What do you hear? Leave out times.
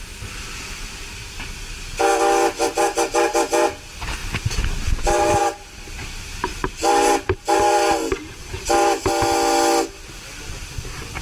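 Steam locomotive whistle blown several times, heard from the cab over the engine's steady hiss of steam.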